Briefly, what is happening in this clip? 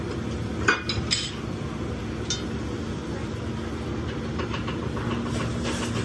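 Hydraulic press running with a steady hum as its ram bears down through a steel shim on a bent excavator cylinder rod to straighten it. Scattered metallic clinks and taps of steel on steel.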